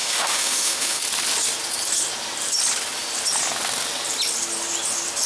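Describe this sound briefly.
Small birds bathing in a shallow bird bath, flicking their wings in the water.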